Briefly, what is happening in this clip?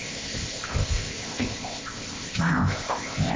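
A German shepherd and a smaller tan dog play-fighting, mouth to mouth, making scattered short mouthing and scuffling noises.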